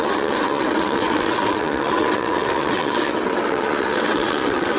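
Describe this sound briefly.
Steady running noise of a rail vehicle moving along a railway track.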